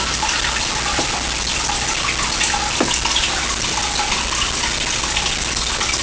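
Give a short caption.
Water dripping and trickling: a steady low hiss with many small, irregular plinks.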